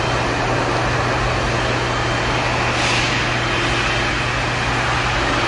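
Steady low hum with an even hiss from running machinery.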